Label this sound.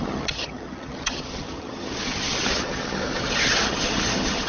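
exhale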